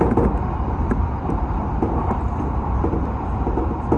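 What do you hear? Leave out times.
Odakyu 1000-series electric commuter train running at speed, heard from inside the driver's cab: a steady rumble of wheels and running gear.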